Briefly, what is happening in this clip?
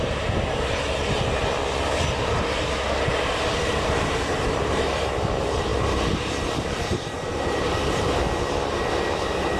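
Jet airliner's turbofan engines running loud.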